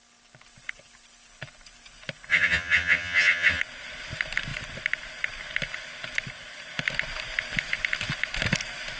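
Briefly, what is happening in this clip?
Downhill mountain bike rattling and clattering over a rough forest trail.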